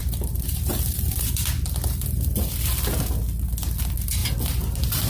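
Wood fire crackling and popping in an open fireplace, freshly stoked and flaring up, with dense sharp pops throughout.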